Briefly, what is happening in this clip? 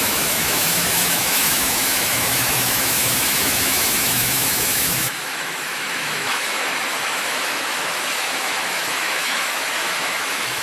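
PVC wire coating extrusion line running: a steady machine hum and hiss, with cooling water pouring from a tap into the trough.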